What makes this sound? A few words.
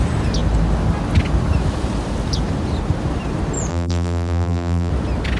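finch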